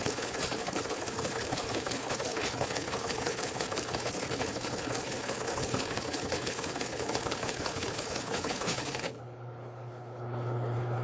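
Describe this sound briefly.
Teletype TT-7/FG (military Model 19) teleprinter printing a received message.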